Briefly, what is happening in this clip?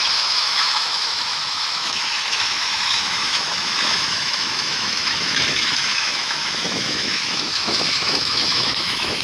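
Kayak moving through thin lake ice and open water: a steady hiss and fine crackle of water and ice sloshing around the hull.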